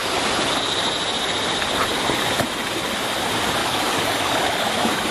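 Steady rushing of a mountain stream and the waterfall just ahead.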